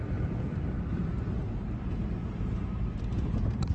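Steady road and engine noise of a car moving at highway speed, heard from inside the cabin, with a few short sharp ticks near the end.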